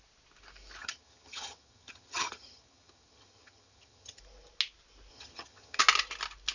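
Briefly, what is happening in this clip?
Blister pack being opened by hand.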